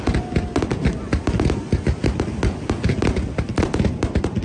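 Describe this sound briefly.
Fireworks display.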